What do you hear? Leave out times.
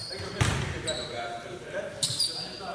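Basketball being bounced on a hardwood gym floor during play, among players' voices and short high squeaks, all echoing in the large hall.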